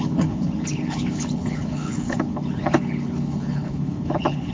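Mercury outboard motor idling with a steady low hum, with a few sharp clicks over it.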